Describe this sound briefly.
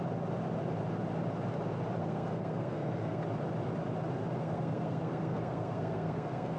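Steady road and engine noise of a moving car, heard from inside the cabin: an even low rumble with tyre hiss, no changes.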